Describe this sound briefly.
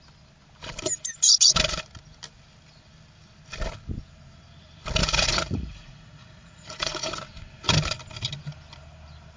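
Blue tits calling inside a wooden nest box: several bursts of high, quick chirps. Between the bursts come knocks and fluttering scuffs of wings and feet against the wooden box.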